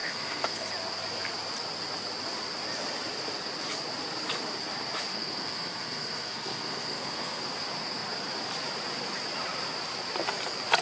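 Steady high-pitched drone of insects, one unbroken tone, over a faint forest hiss. A few faint clicks are scattered through it, with one sharper click near the end.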